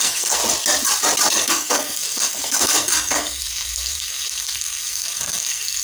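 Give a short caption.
Capsicum, tomato and onion in a thick sauce sizzling in a frying pan, with a steady hiss.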